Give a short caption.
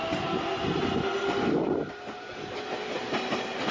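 JR Kyushu 813 series electric multiple unit accelerating away from a station stop: its traction motors give a whine that rises slowly in pitch.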